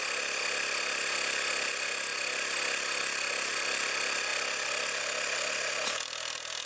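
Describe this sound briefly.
Small 12 V DC portable tyre compressor running steadily, its motor note shifting in steps several times as the hose end is closed with a finger and pressure builds against it.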